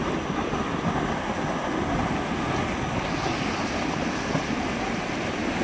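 Fast-flowing river rushing over shallow rapids: a steady hiss of moving water that grows brighter about halfway through.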